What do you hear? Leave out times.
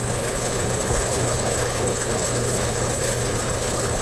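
Steady low-pitched hum over a faint even hiss.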